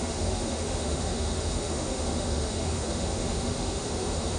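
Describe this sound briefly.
Steady pink noise played through a PA sound system for room EQ, a constant hiss across the whole range.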